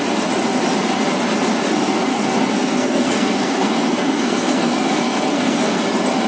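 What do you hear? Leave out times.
Freight train of Pertamina tank wagons rolling through a level crossing: a steady rumble and clatter of steel wheels on the rails. Over it.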